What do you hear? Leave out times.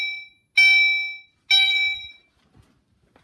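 Gentex Commander 3 fire alarm horn sounding in the temporal-three evacuation pattern.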